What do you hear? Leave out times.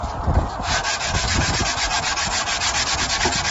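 Hand sanding a glued-in wooden Dutchman patch on a window sash with a piece of sandpaper held under the fingers, to level the patch that is still a little high. A few slow rubs.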